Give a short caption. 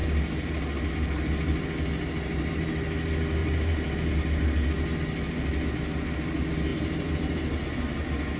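Steady low rumble of an idling vehicle engine, heard from inside the cab.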